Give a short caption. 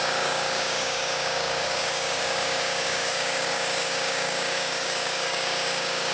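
Pressure washer jet spraying water onto a car's hood: a steady loud hiss over the pressure washer's running motor.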